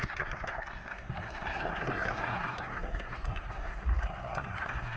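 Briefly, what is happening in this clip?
Water rushing and gurgling around an underwater camera, with many small clicks and knocks of water against the housing.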